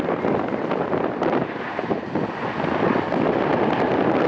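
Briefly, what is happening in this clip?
A C-17 Globemaster III's four Pratt & Whitney F117 turbofan engines landing and rolling out on the runway.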